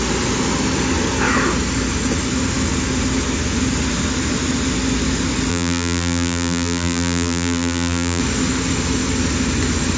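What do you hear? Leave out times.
Toyoda FV1165 CNC vertical machining center running: a steady mechanical hum holding a couple of constant tones.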